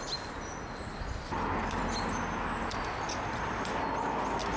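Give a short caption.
Pepper plants rustling as long green peppers are picked by hand, with small clicks from the stems and leaves and small birds chirping in the background.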